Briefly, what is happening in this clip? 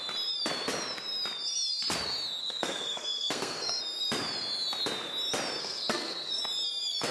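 Fireworks display.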